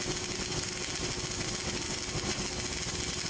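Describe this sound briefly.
MIG welding arc on steel (CO2-shielded wire feed) burning continuously: a steady, unbroken crackling buzz as the wire feeds into the weld pool.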